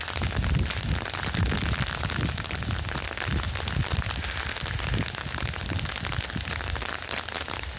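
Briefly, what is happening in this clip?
Steady rain, with many close drops pattering and ticking on an umbrella overhead.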